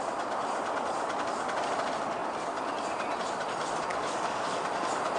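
A 7¼-inch gauge miniature steam train running on the track: a steady rolling rumble with regular light clicks from the wheels. It grows slightly louder toward the end as it approaches.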